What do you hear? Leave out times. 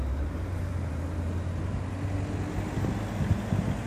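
Roadside traffic noise over a steady low engine hum.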